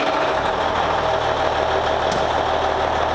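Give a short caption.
Diesel semi-truck engine idling steadily and loudly.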